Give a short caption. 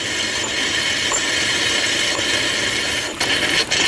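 Power drill with a twist bit boring through a steel angle-iron flange, the motor running and the bit cutting into the steel.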